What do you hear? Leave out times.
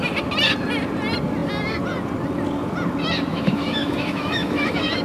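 A seabird colony on a sea cliff calling.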